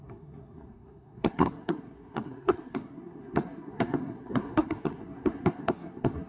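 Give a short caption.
Fireworks display: shells bursting overhead.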